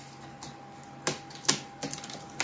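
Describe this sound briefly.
Irregular plastic clicks and snaps as a replacement keyboard is pressed down by hand into an HP Pavilion 15 laptop's top case, its clips and keys clicking under the fingers as it seats.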